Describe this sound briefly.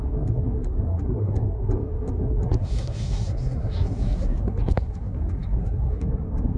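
Car heard from inside the cabin, its engine running with steady low road rumble, and a few light knocks.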